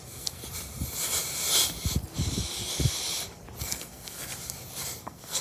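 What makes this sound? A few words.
breathing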